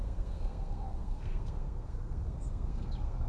Unnamed Road, Louth, UK - grey seals ... donna nook ...
grey seals ... donna nook ... salt marsh where grey seals come to have their pups between oct-dec ... most calls from females and pups ... SASS ... bird calls from ... magpie ... brambling ... pipit ... pied wagtail ... skylark ... starling ... redshank ... curlew ... robin ... linnet ... crow ... wren ... dunnock ... every sort of background noise ... the public and creatures are separated by a fence ...
East Midlands, England, United Kingdom, 3 December 2019